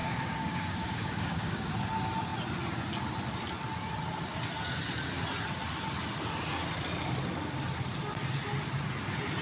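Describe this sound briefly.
Heavy diesel trucks, Nissan Diesel tractor units among them, running past on a road: a steady low engine drone over traffic noise.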